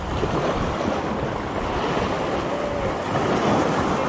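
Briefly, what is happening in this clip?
Sea waves breaking and washing over shore rocks.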